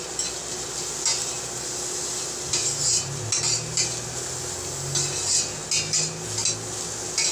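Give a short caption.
Onions and garlic sautéing in oil in a stainless steel saucepan, with a utensil scraping and clinking against the pan as they are stirred, over a faint steady sizzle.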